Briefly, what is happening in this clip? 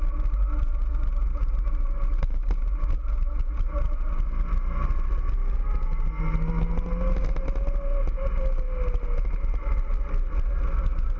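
Kawasaki ZX-14R's 1441 cc inline-four engine running on the move, with heavy wind buffeting on the camera microphone.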